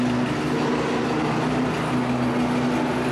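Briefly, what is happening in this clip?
Race pickup truck engine running at speed around a dirt oval, with a loud steady engine note that shifts a little in pitch now and then.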